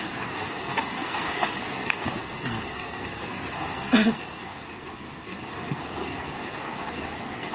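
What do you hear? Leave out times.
Shallow stony river flowing steadily, with a person splashing and moving in the water.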